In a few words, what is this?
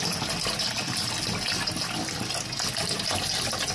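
water tap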